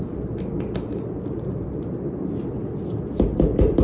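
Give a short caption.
Plastic piping bag and disposable plastic gloves crinkling faintly as whipped body butter is squeezed out into small plastic jars.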